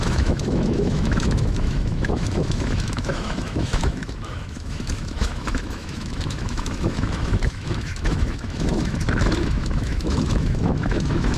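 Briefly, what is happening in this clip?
Mountain bike rolling along a dirt trail: a steady rumble of knobby tyres on the ground, with a constant run of small knocks and rattles from the bike jolting over bumps. The rumble eases off briefly a few times.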